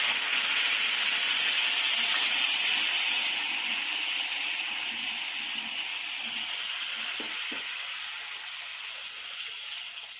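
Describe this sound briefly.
Water poured into a hot pressure cooker of rice fried in oil with spices, sizzling and hissing loudly as it hits the hot pan.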